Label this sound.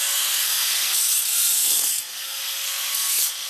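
grinder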